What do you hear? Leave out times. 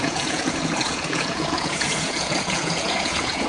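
Steady running and trickling water: a creek flowing, with hose-fed water pouring through a Gold Cube concentrator.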